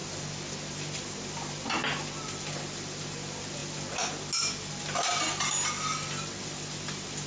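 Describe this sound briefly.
Butter melting in a nonstick frying pan with a faint, steady sizzle.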